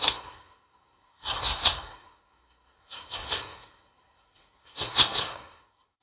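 A bird calling four times, a harsh, scratchy call repeated about every one and a half seconds, with a single short click near the end.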